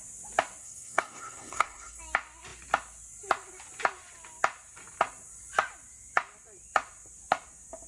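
Bamboo culm being struck over and over with a blade, about sixteen sharp chops spaced a little over half a second apart, each with a short hollow ring: the bamboo is being cracked along its length to open it into flat strips for wall panels. A rooster starts crowing near the end.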